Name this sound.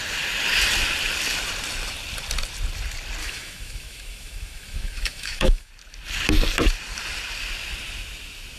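surf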